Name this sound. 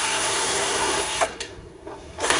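drill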